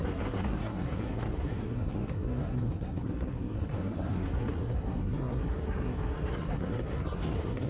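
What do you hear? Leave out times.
Loud, steady wind buffeting the microphone, a continuous rush with a heavy low rumble, as a camera picks up while riding.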